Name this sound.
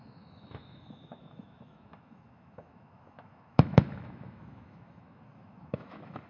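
fireworks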